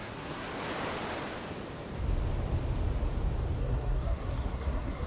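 Ocean surf breaking on a rocky shore, fading in as a hiss of washing foam. About two seconds in, a deep low rumble joins it: wind buffeting the microphone.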